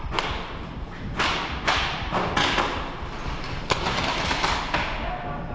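Compressed-air paintball markers firing: a string of sharp shots, irregularly spaced about every half second, each trailing off in a hiss.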